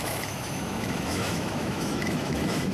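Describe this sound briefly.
Motorcycle engine accelerating hard.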